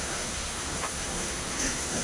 Sound effects > Human sounds and actions
My using my vibrator on my tight wet pussy
moan, orgasm, pussy, sex